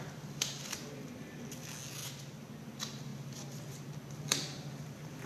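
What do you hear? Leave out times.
Gloved hands handling IV supplies.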